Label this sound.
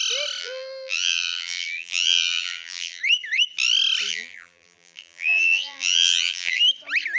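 parakeet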